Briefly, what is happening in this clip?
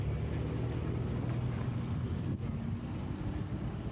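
Wind buffeting the microphone.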